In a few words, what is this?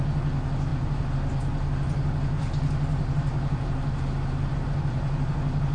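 bus engine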